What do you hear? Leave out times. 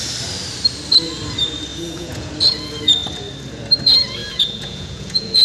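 Hydraulic crimper being pumped to press a cable lug, its ram rising with each stroke until the lug is compressed.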